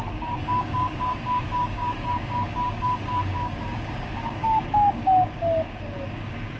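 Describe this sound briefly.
Glider's audio variometer beeping in repeated pulses over steady cockpit air noise.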